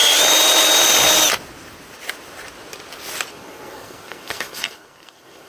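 Cordless drill running for about two seconds, spinning up to a steady whine and then stopping abruptly, while drilling out a mounting hole in a lawnmower's plastic pull-starter housing. A few light clicks follow.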